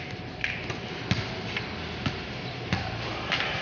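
Bare feet and flip-flops slapping and stamping on a concrete floor, giving irregular sharp thuds about every half second to a second.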